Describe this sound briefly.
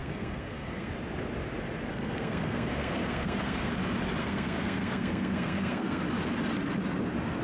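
Class 37 diesel locomotives' English Electric V12 engines running as a loco-hauled train passes, with the wheels clicking over the rail joints.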